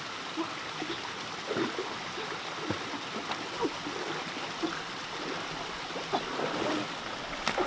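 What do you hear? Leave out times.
Stream and small waterfall running steadily, with scattered small splashes and water plinks as someone wades and grapples in the pool.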